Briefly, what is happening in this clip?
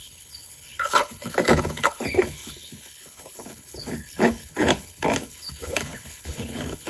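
Irregular plastic clicks, creaks and knocks of a pour spout being fitted and screwed onto a plastic jerry can.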